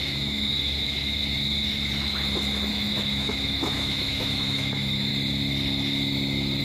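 Crickets chirping in a steady, continuous high-pitched chorus, with a faint low steady hum underneath and a few faint clicks.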